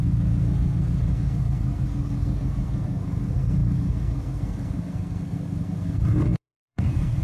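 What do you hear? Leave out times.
Subaru Forester XT's turbocharged 2.5-litre flat-four, heard through a muffler-deleted exhaust with an STI midpipe. It runs at a deep idle and is revved in about seven short blips.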